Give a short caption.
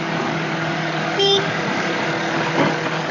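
A farm tractor's diesel engine runs steadily as it pulls a field roller across the soil.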